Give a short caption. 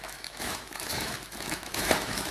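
Clear plastic bag crinkling and rustling as a bundle of wires is pushed into it by hand.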